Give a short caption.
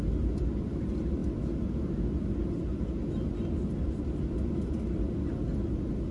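Steady low rumble inside the cabin of a Boeing 737-800 taxiing after landing, from the idling engines and the wheels rolling on the taxiway.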